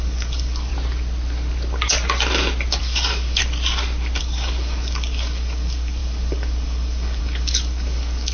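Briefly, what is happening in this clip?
Close-up crunchy chewing of Reese's Puffs cereal, coming in bouts.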